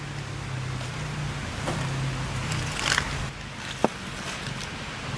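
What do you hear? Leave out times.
Pot of rice water at a rolling boil, a steady hiss.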